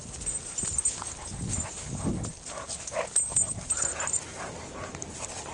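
Golden retriever making short dog noises at close range while she noses a soccer ball on grass, among scattered knocks and scuffs.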